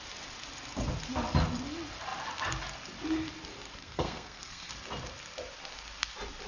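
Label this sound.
frying oil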